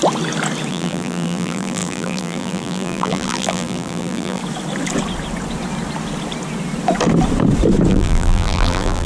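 Kayak paddle strokes: water splashing and dripping off the blade with small clicks, louder for a couple of seconds near the end.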